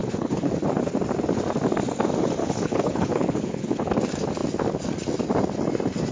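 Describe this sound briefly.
Wind buffeting the microphone and road noise from a bicycle being ridden along a street, a steady rushing with a faint high steady whine above it.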